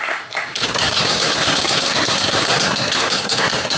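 A game-show prize wheel spinning: the pegs on its rim strike the pointer flapper in a fast, even run of clicks, several a second, starting about three-quarters of a second in.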